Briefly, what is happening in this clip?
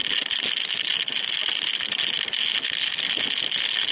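Mountain bike riding over a rough dirt trail, heard from a camera mounted on the rider: constant irregular rattling and clatter from bumps, over a steady high-pitched hiss.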